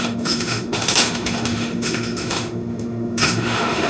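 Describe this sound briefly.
Makeup brushes clinking and tapping against glass jars as they are set one by one into soapy water to soak: many light clicks.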